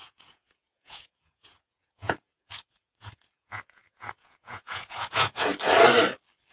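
Knife sawing through a grill-toasted burger bun and its fillings in a series of short strokes, with a denser, louder run of strokes about five to six seconds in and one last sharp stroke near the end.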